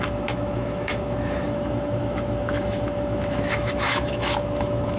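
Plastic Blu-ray case being handled: two light clicks, then a sharp snap about a second in as the case shuts. Near the end come a few seconds of plastic and cardboard rubbing and scraping.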